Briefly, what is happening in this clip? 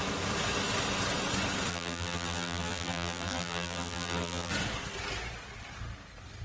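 Saab 9-3 SS engine running with the Garrett TD04-14T turbocharger's inlet uncovered: a loud, steady rushing hiss of air drawn into the compressor over a low engine rumble.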